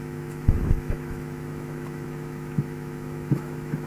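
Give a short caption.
Steady electrical mains hum.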